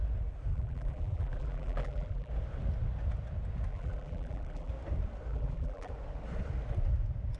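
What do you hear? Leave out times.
Steady wind buffeting the microphone of a mountain bike moving at about 27 km/h, over the rumble of its tyres rolling on a sandy dirt road.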